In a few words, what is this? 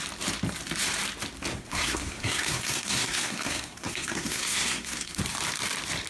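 plastic bag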